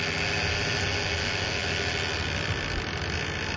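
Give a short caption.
Boat engine running steadily while trolling, with the rush of water from the wake.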